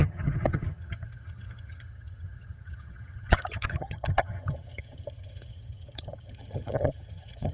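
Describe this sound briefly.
Sea water splashing and gurgling around an action camera dipped in and out of the water, with a strong low rumble of water and wind on the microphone and a few sharp knocks.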